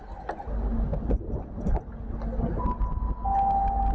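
HST Class 43 power car running in with a steady diesel rumble. About three seconds in it sounds its two-tone horn: a higher note, then a lower one, each about half a second long.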